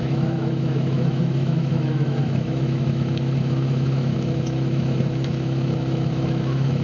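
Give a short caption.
Portable fire pump's engine running hard while it drives water through the hoses in a fire-sport attack.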